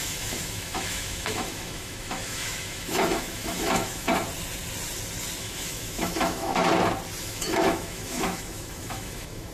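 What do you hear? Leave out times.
Metal spatula stirring and scraping masala oats and diced vegetables around a metal kadai, in irregular scrapes and clinks.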